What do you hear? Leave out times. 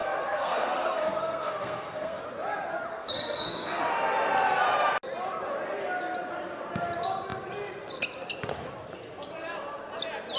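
Basketball game sound in a gymnasium: indistinct crowd and player voices with a ball bouncing on the hardwood floor and scattered short knocks.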